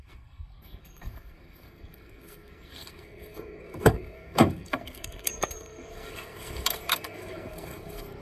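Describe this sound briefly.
A uPVC front door with a lever handle pulled shut with a thump.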